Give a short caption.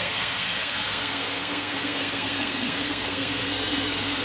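Mazak five-axis horizontal machining center running with its enclosure flooded by coolant: a steady hiss of spraying coolant over a low machine hum. Short whines come and go as the axes and trunnion table move.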